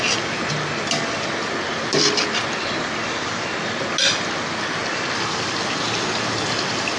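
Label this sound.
cooking pot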